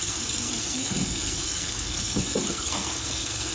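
Kitchen faucet running in a steady stream into a sink of standing water, splashing among floating apples as the sink fills. A few light knocks come through it partway through.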